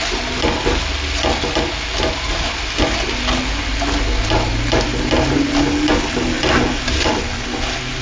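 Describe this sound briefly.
Sliced onions and garlic frying in oil in a frying pan over low heat, sizzling, while a slotted spatula stirs them, with frequent short scrapes and clicks of the spatula against the pan.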